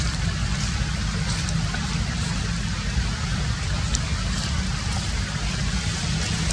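Steady outdoor background noise: a low rumble under an even hiss, with a few faint scattered clicks.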